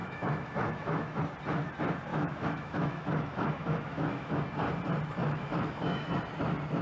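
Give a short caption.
Steam locomotive drawing near at low speed, its exhaust chuffing in a steady, even beat that grows louder as it approaches.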